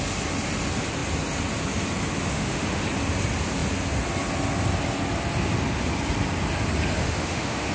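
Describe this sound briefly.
Steady machine noise of a double-head laser cutting machine at work, its two heads moving over the sheet as they cut, with a few faint steady hums in the noise.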